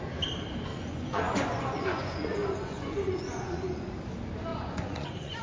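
Inline skate wheels rolling on smooth concrete, with a sharp clack about one and a half seconds in as the skates land from a small jump.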